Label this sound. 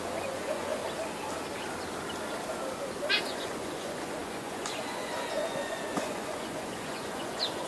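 birds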